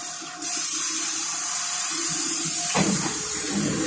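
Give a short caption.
Loud compressed-air hiss from the Renault 12M city bus's pneumatic system.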